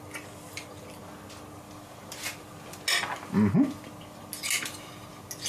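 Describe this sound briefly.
Fork clinking and scraping on a plate while eating.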